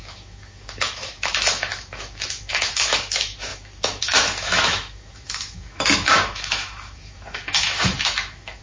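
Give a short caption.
Plastic packet of brownie powder crinkling and rustling faintly as it is opened and its powder poured and shaken out into a bowl, with scattered small clicks and taps.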